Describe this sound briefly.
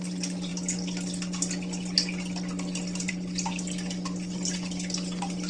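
Aquarium water trickling and bubbling with fine dripping ticks, over a steady low electrical hum from the tank's equipment.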